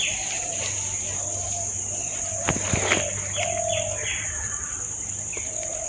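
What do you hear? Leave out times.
Tropical garden ambience: a steady high-pitched insect drone, with birds calling over it again and again in short low notes and quick runs of higher notes.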